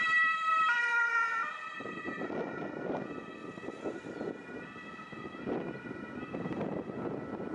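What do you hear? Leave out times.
Two-tone emergency vehicle siren sounding, stepping back and forth between two pitches over a steady high tone.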